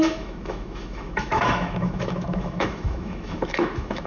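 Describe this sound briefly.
Shaving-cream slime mixture being stirred in a large plastic bowl with a utensil, heard as scattered clicks and knocks of the utensil against the bowl.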